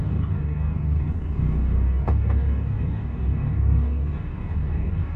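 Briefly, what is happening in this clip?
Scania DC9 five-cylinder diesel engine of a Scania K320IB coach running steadily.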